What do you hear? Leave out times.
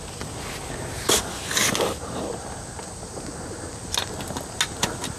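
A metal shovel digging into and turning soil and cow manure in a planting hole, giving irregular scrapes and knocks.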